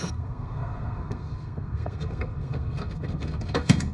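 A hole saw in a power drill cutting through the sheet-steel strut tower, whining, stops abruptly a moment in. Then a low hum, scattered light clicks of the tool being handled, and one sharp knock near the end.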